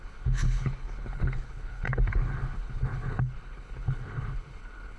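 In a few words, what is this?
truck engine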